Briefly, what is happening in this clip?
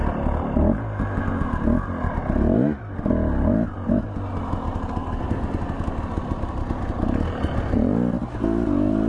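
Dirt bike engine revving as it is ridden, its pitch climbing and falling over and over with the throttle.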